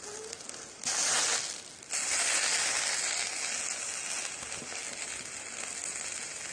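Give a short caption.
Pieces of wild boar meat sizzling on a hot stone griddle.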